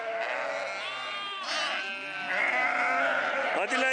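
Sheep and lambs bleating, many overlapping calls, with one long call loudest in the second half. These are lambs and ewes calling to each other as the lambs look for their mothers; the ones still calling have not yet found theirs.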